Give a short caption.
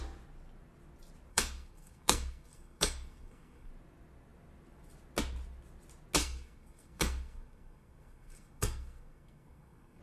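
Rigid plastic top loaders holding trading cards clacking against one another as a stack is flipped through card by card.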